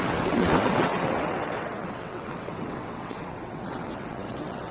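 Small waves breaking and washing up a shallow shore. The wash swells just after the start and eases off over the next second or two, with wind buffeting the microphone throughout.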